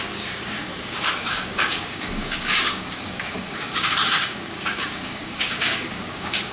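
Brush pen strokes on paper: several short swishes of the pen tip at irregular intervals.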